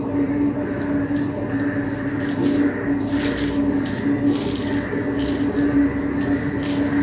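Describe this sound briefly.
Fingers mixing cooked rice with red spinach fry on a plate, giving many small wet clicks and squishes. Under them runs a steady low hum with a rushing hiss.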